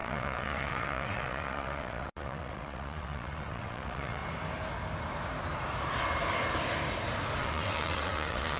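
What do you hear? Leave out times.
Airbus A320-232's two IAE V2500 turbofan engines on final approach.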